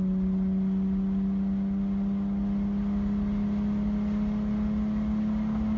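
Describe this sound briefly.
Car engine at a track day, pulling hard in one long gear, its note climbing slowly as the speed builds.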